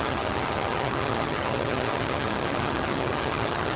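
Hot water and steam gushing from a drilled hot-spring well at a drilling rig: a loud, steady rushing, with a steady low hum underneath.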